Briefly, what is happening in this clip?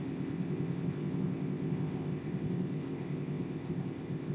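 Steady cabin noise inside a Boeing 747 on final approach with its flaps extended: an even, low rumble of engines and rushing air with no change in level.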